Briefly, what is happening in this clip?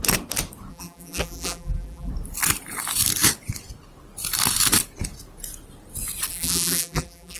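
Wooden pencil being turned in a small metal handheld pencil sharpener.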